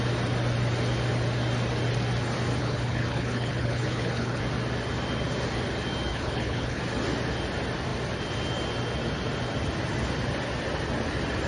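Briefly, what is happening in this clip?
Paper straw production-line machinery running steadily: a constant low hum over even mechanical noise, with no distinct strokes or clicks.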